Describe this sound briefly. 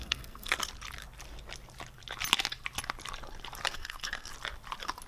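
Siberian husky chewing a chicken foot: a long run of irregular, sharp bone crunches and wet chewing.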